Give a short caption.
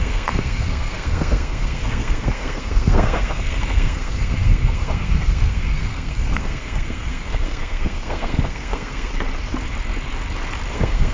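Mountain bike rolling over a dirt singletrack trail, heard from a handlebar-mounted camera: a steady rumble of tyres and wind on the microphone, with frequent short knocks and rattles from the bike jolting over bumps.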